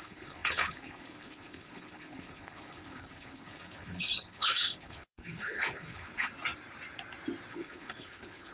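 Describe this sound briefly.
A continuous high, rapidly pulsing insect trill, cricket-like, with short high chirps and a few soft clicks and scuffs scattered over it.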